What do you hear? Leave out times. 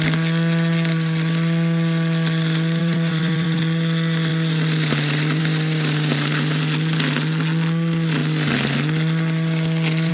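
String trimmer mounted on a small robot rover, its motor running at a steady high hum as it cuts weeds. The pitch sags briefly about half a dozen times, typical of the spinning line loading up in thicker growth.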